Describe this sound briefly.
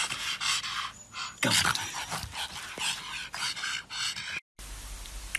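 A pug panting hard as it runs about on grass.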